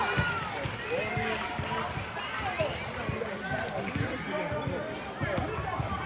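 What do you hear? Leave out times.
Basketball game in a large gym: a ball dribbling on hardwood, with players and spectators calling out over echoing crowd chatter.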